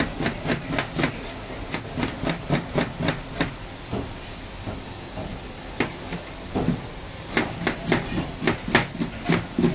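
Rapid chopping on a block, about four knocks a second, in two runs with a pause of about two seconds between them.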